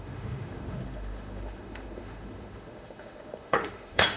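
A creamy mince-and-mushroom sauce bubbling in a frying pan. Near the end, two sharp clicks about half a second apart as a spoon and spatula knock against the pan.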